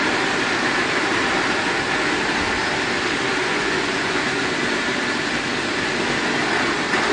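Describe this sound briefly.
Industrial microwave tunnel dryer running: a steady mechanical hiss of fans and drive.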